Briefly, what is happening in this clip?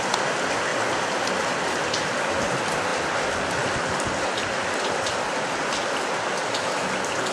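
Steady rain falling: a continuous hiss with scattered sharp drops tapping.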